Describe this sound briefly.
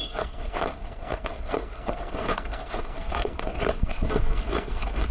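Frosty white ice being bitten and chewed: a dense, irregular run of crackling crunches.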